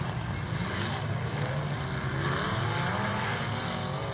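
Several demolition derby stock cars' engines running and revving together, their pitch rising and falling.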